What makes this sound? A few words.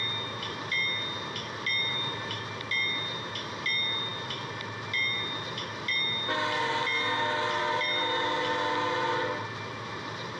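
train horn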